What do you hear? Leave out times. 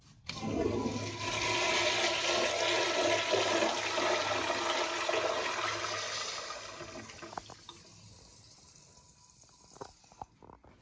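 1960s Crane Santon toilet flushing.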